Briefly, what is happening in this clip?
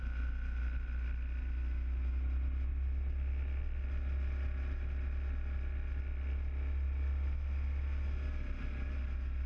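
Motorcycle riding at road speed, heard from a helmet-mounted camera: wind rushing over the microphone as a steady low rumble, with the engine and road noise underneath.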